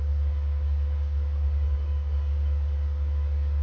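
A steady low hum with a faint, steady higher tone above it, unchanging throughout.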